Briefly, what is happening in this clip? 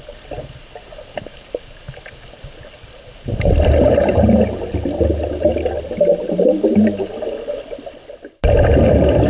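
Muffled underwater noise picked up inside a GoPro's waterproof housing.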